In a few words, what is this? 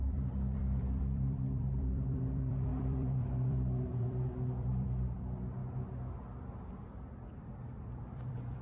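car engine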